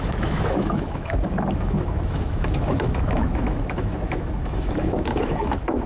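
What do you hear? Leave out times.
Sea water sloshing and splashing against a small wooden fishing boat's hull, with wind rumbling on the microphone and a few sharp knocks.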